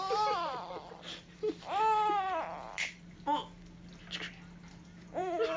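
A baby's high-pitched coos, three drawn-out ones with wavering pitch, with a few sharp finger snaps in between, the clearest about two and a half seconds in. A low steady hum runs underneath.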